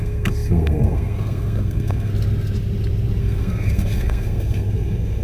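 Car engine idling, a steady low rumble with a faint hum, heard from inside the cabin.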